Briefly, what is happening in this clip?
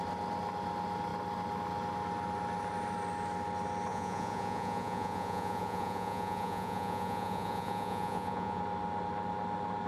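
Lathe running steadily while a white plastic bush is drilled and turned.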